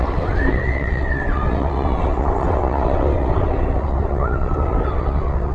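Steady low background rumble with two faint, drawn-out whistled calls over it. The first rises, holds and falls over about a second; the second, a few seconds later, is shorter and flatter.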